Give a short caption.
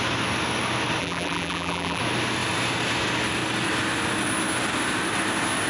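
EKO 175 electric nut roasting machine running: a steady mechanical hum and hiss from its motor and fans, with a thin, steady high-pitched whine.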